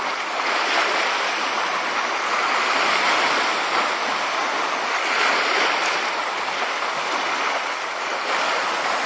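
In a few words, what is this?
waves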